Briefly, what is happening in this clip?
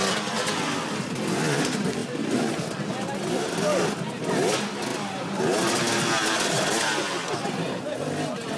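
Off-road motorcycle engine revving up and dropping back repeatedly as the rider works the bike over obstacles, with people's voices mixed in.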